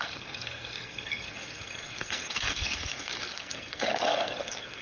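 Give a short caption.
Lumps of charcoal and embers clinking and scraping as a machete blade pushes them over a banana-leaf parcel in a fire pit. Scattered sharp clicks throughout.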